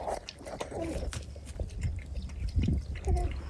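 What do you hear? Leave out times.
Alpacas close by making a few short, soft hums, each dipping in pitch.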